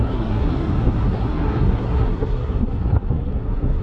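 Wind buffeting the microphone on a moving motorbike, over the steady engine and road noise of the ride.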